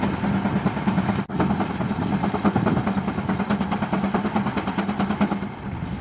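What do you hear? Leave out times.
Vintage farm tractor engine running with a steady beat while pulling a disc plow under load.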